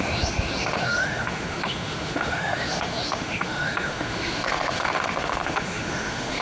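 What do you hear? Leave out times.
Indian peacock shivering its fanned train.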